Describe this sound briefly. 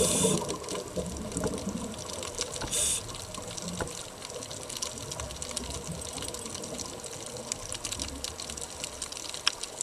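Scuba regulator breathing heard underwater.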